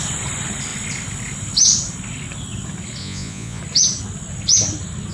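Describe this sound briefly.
Infant macaque giving short, high-pitched squeals, seven in all at irregular intervals, over a steady thin high drone of insects.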